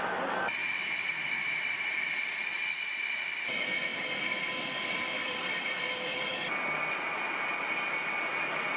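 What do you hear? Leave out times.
Sukhoi Su-34 jet engines: a string of short clips of steady, high-pitched engine whine that changes abruptly at each cut.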